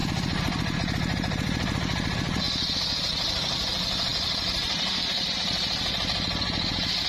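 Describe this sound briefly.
Large homemade circular sawmill blade ripping through a log, its drive motor running steadily underneath.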